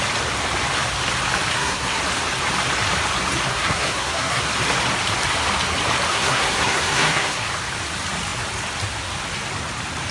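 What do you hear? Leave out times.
Stream water rushing steadily below a footbridge.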